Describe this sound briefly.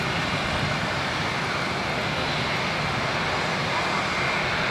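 Airbus A320 airliner's jet engines running as it rolls along the runway: a steady, even rush of engine noise.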